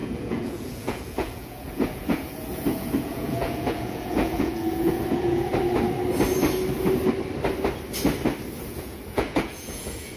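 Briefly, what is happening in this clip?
Meitetsu 9100-series electric train pulling out and accelerating past, growing steadily louder. The wheel clicks over the rail joints come faster and faster, and the traction motors' whine rises in pitch as it gathers speed.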